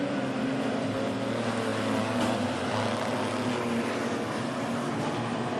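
Several stock car engines running together on the track, a steady drone of the pack with no single car standing out.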